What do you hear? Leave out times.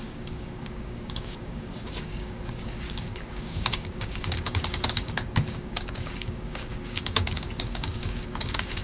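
Typing on a computer keyboard: irregular runs of key clicks with short pauses, over a faint steady hum.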